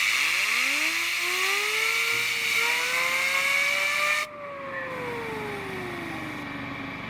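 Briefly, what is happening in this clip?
Ball-bearing fidget spinner driven by a compressed-air blow gun.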